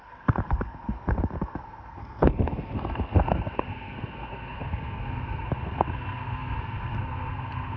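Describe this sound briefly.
A microphone going under pond water.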